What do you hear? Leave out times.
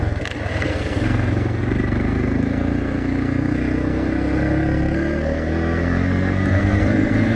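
Yamaha TT-R 230's air-cooled single-cylinder four-stroke engine running while the bike is ridden, heard from the saddle. Its pitch rises and falls over and over with throttle and gear changes.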